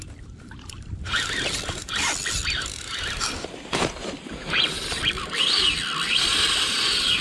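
Spinning reel whirring while a hooked bonito is fought, its whine rising and falling in pitch over and over in the second half. A sharp knock a little over three and a half seconds in.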